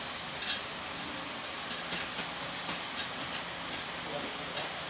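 Steady hiss of a lit gas stove burner under a metal pot, broken by a handful of sharp clicks, the loudest about half a second in.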